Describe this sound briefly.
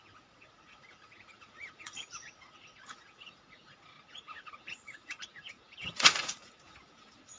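Bulbuls calling with short chirps and twittering notes.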